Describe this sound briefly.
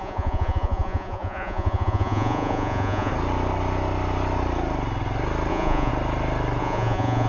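Single-cylinder Royal Enfield motorcycle engines running at low speed on a rough, rocky dirt track, with a steady low pulse from the exhaust.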